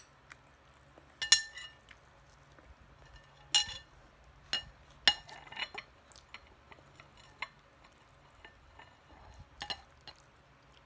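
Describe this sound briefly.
Close-up eating sounds of rice and siomai being eaten by hand: quiet chewing and mouth noises broken by scattered sharp clicks and clinks.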